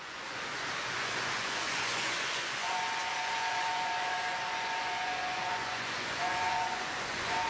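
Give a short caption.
O-scale three-rail Lionel model freight train rolling past, its wheels on the track making a steady rushing rattle.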